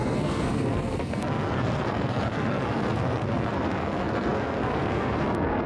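Steady loud wind rush buffeting the microphone of a camera on a moving motorcycle, with the ride's road noise underneath; it cuts off abruptly near the end.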